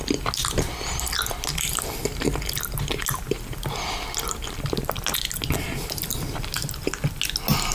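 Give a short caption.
Close-miked mouth sounds of a person eating creamy fettuccine: wet chewing and slurping of long noodles, with a constant stream of sharp little clicks and smacks.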